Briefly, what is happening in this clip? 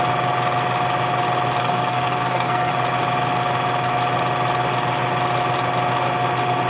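Milling machine running an end mill through mild steel plate, cutting away the webs between a row of drilled holes. A loud, steady machine whine with a constant pitch.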